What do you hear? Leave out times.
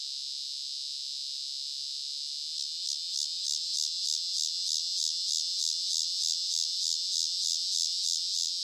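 Walker's annual cicada (Megatibicen pronotalis) male singing.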